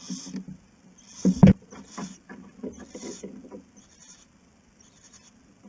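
Barn owl hissing in a series of short bursts, with one loud thump about a second in.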